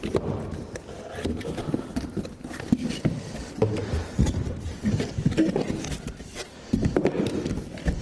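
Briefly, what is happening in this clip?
Cardboard carton being opened and handled by hand: flaps scraped and bent back, cardboard crackling, with scattered knocks as the parts packed inside are moved about.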